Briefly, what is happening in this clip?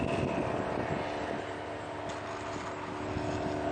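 Losi Promoto-MX electric RC dirt bike running on asphalt: its brushless motor and chain drive whine, rising and falling in pitch with the throttle.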